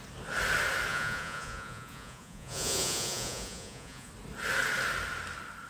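A woman's slow, deep breathing through a held stretch: long breaths drawn in and let out, about two full breaths, each swell lasting around two seconds.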